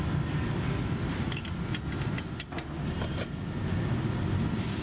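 Sharp metallic clicks of an adjustable wrench on the clamp-bolt nuts of a pipe shoe, several in the middle, over a loud steady rumble of shop noise. A hiss starts near the end.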